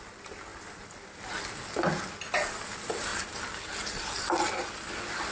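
A spatula stirring and scraping thick chilli-and-vinegar masala in a nonstick frying pan, with a faint sizzle as it simmers; a few short scrapes stand out from about two seconds in.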